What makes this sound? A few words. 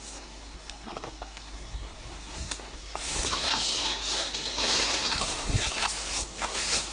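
footsteps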